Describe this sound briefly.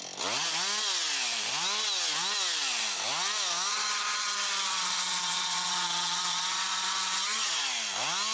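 Husqvarna 555 two-stroke chainsaw idling.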